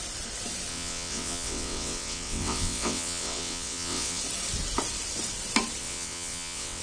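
Cubes of pumpkin sizzling faintly in oil in a kadai, while a wooden spatula stirs them and scrapes against the pan with a few light knocks.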